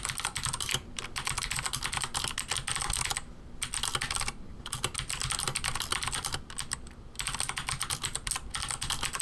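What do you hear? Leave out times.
Continuous fast typing on a Razer BlackWidow Ultimate 2013 mechanical keyboard with Cherry MX Blue switches: a dense stream of clicky keystrokes, broken by a few short pauses.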